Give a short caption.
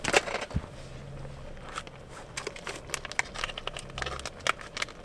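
A plastic pouch of pre-cooked rice being handled and opened, crinkling in irregular crackles, with a few sharper, louder crackles scattered through.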